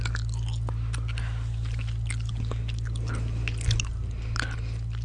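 Gum chewed close to the microphone: a run of irregular wet clicks and smacks, over a steady low electrical hum.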